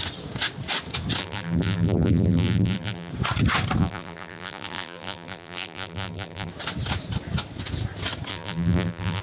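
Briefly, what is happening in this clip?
Small hand trowel scraping and tapping wet mortar onto the bricks of a rocket stove: irregular light scrapes and taps.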